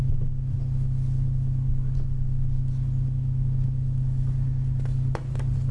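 A steady low hum at a constant pitch, with a short click near the end.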